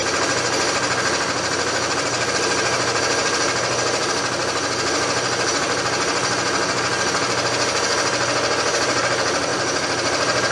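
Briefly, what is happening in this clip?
Scroll saw running at a very slow speed, its number 7 blade cutting lengthwise through a 2-inch-thick board to slice off a thin sheet of veneer. The cut is near the saw's depth capacity, and the saw keeps up a steady mechanical chatter throughout.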